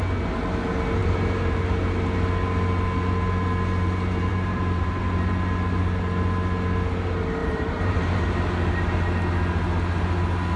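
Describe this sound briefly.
Cummins ISC inline-six diesel of a New Flyer D40LF transit bus running steadily at freeway cruising speed, heard from inside the cabin as a loud low drone with road noise, easing off briefly a few times.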